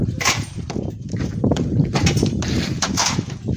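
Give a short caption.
Hand plastering of a concrete block wall: irregular knocks and clacks of trowels and floats working cement render, with occasional longer scrapes.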